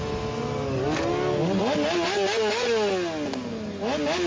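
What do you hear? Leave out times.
Sport motorcycle engines revving up and down again and again.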